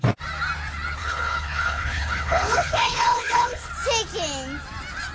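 A large flock of snow geese honking, many short calls overlapping in a continuous chorus.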